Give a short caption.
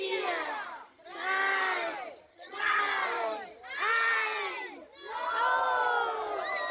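A group of children shouting in unison in a rhythmic chant.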